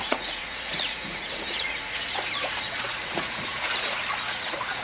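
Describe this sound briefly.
Many wild birds chirping and calling at once, a busy natural chorus.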